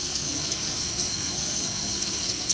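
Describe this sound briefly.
Steady high-pitched insect drone with birds calling over it: short falling whistles, brief trills and quick runs of chirps, repeating.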